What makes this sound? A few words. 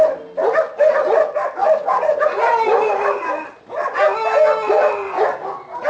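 dog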